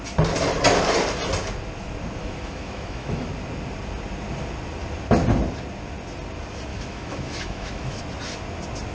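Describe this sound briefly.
Knocks and scrapes from handling a plastic drum of teat dip, in three short bursts.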